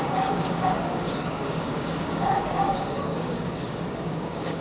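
A dog barking a few times, faintly, over a steady low hum.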